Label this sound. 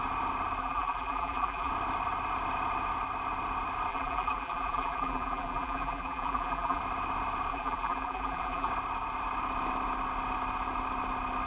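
motorcycle engine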